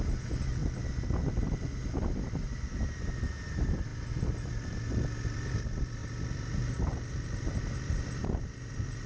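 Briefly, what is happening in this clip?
Royal Enfield Interceptor 650's parallel-twin engine running steadily while the motorcycle cruises, heard with heavy wind buffeting on the microphone.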